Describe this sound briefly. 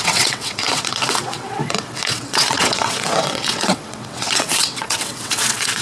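Plastic bubble wrap and a padded mailer crinkling and rustling as they are handled and unwrapped, with many sharp crackles throughout.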